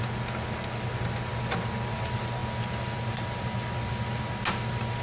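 Rotary-knob circuit breaker on an electrical control panel being switched by hand: a few small clicks, then a sharp snap about four seconds in as the knob is turned, over a steady low hum. The breaker is being switched back on after the lockout-tagout is removed.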